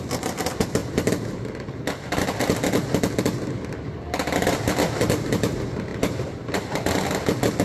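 A string of firecrackers going off in a dense, rapid crackle of sharp pops.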